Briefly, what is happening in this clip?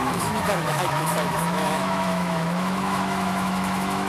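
Nissan Silvia drift car's engine heard from inside the cabin during a drift, held at high revs.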